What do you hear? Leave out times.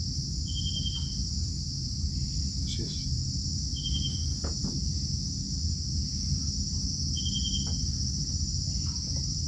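Steady high-pitched insect chorus of crickets or cicadas.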